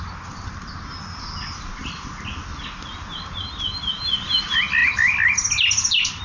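A songbird singing: a run of quick repeated chirps, then a few falling notes, ending with louder, sharper notes near the end.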